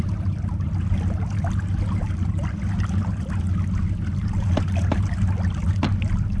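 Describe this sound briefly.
Boat motor running steadily with a low even hum, with water trickling along the inflatable boat's hull and a few light clicks.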